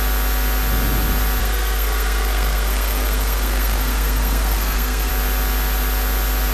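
Low, steady electrical mains hum with a faint hiss underneath, picked up by the recording microphone.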